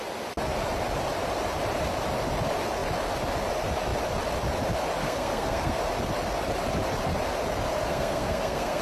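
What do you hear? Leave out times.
Steady roar of rushing wind and engine noise heard aboard an aircraft in flight, with no distinct events.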